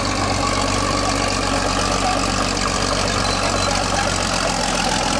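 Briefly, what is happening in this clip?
Vintage crawler bulldozer's diesel engine running steadily as the machine works, pushing soil with its blade.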